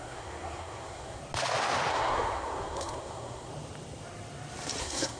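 A single gunshot about one and a half seconds in: a sharp crack followed by an echo that rolls away over about a second and a half.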